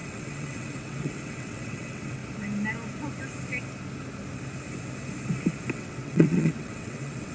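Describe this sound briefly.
A video's soundtrack playing through a TV speaker and picked up by a phone.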